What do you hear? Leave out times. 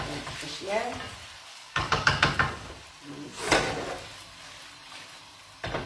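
Mezze maniche pasta being stirred in a frying pan with rendered guanciale, over a faint sizzle.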